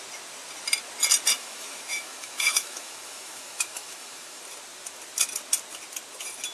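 Irregular light metallic clicks and clinks, some with a brief ring, as a stuck piston ring is worked out of its groove on a Panhard Dyna Z1 piston by hand.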